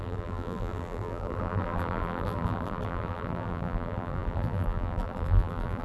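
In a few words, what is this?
traffic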